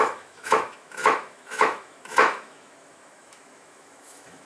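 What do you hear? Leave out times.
Kitchen knife slicing bitter melon on a cutting board.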